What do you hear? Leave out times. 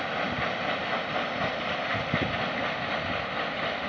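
Side-wheel paddle steamer Leipzig passing close by, its paddle wheels churning the river in a steady wash of water noise. Wind gusts on the microphone throughout.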